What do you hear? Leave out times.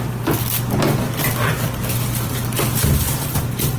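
Cardboard packaging and the keyboard's paper wrapping being handled: irregular rustling, scraping and small knocks as the wrapped keyboard is lifted out of its box and set down, over a steady low hum.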